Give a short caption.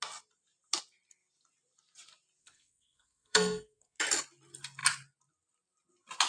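A kitchen utensil knocking and clinking against a stainless steel frying pan of thick spinach curry.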